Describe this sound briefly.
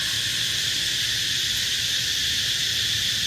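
Steady, high-pitched drone of an insect chorus, unchanging, with a few faint clicks.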